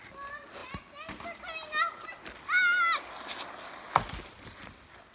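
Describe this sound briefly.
Children shrieking and calling out in high, gliding voices while sledding, in three separate bursts, with a few sharp knocks in between.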